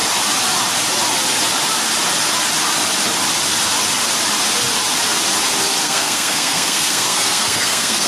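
Steady rushing of water running and falling into a pool, an even hiss with no distinct splashes.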